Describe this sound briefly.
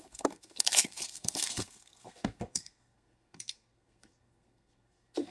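Plastic wrap being torn and crinkled and a cardboard box being handled, in irregular bursts with short pauses, as a sealed box of hockey cards is opened.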